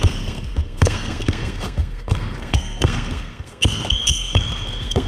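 Basketball dribbled on a wooden hall floor, about two bounces a second with a brief break a little before the end. Short high sneaker squeaks on the floor are heard between the bounces.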